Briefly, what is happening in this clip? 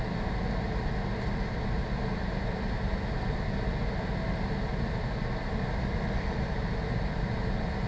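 A steady low hum with a hiss over it, unchanging throughout, like a fan or air-conditioning unit running in the room.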